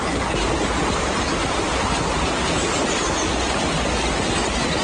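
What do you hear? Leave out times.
The Bessbrook River flowing steadily, a constant rushing of water. A small bird sings short falling trills several times above it.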